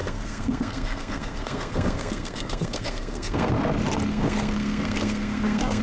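Knife blade scraping and clicking against a wooden stump chopping block as a fish is cut on it, a quick run of small sharp clicks and scrapes. About halfway through the sound gets louder and a steady low hum joins it.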